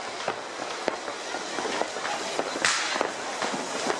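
Consumer fireworks and firecrackers going off near and far: a constant crackle of small pops, with sharp bangs about a second in and near the end and a louder burst about three seconds in.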